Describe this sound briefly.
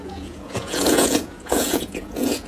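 Close-miked eating of saucy spicy noodles.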